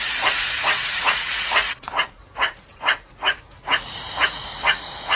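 Cobra hissing loudly and steadily; the hiss cuts off suddenly about two seconds in and returns more faintly about four seconds in. Short, sharp barking calls from a meerkat repeat about twice a second throughout.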